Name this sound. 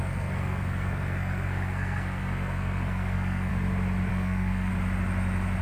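mechanical hum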